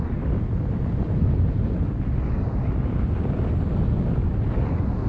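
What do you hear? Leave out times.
Wind buffeting the microphone of a camera carried down a groomed ski slope at speed, a steady low rumble with the hiss and scrape of edges on the packed snow beneath it.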